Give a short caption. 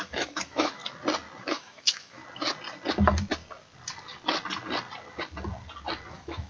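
Close-up eating sounds: a person chewing rice and sausage.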